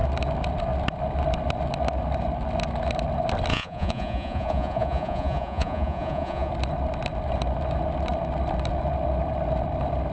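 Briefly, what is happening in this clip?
A bicycle rolling along a rough grass and dirt trail. Steady tyre and riding noise with a constant hum, broken by frequent knocks and rattles as the bike goes over bumps.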